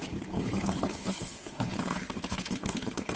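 A vehicle engine running steadily in street traffic.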